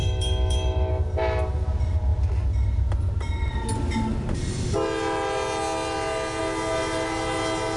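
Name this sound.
train horn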